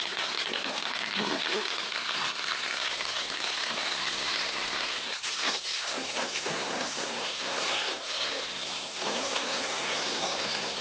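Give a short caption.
Jet of water from a hose splashing onto a tractor's cab glass, green body panels and tyres, a continuous hissing splash that rises and falls in loudness. The detergent is being rinsed off.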